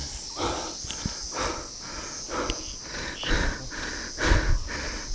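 A tree climber breathing hard close to the microphone, in repeated rasping breaths, over a steady high drone of jungle insects, with a few low bumps near the end.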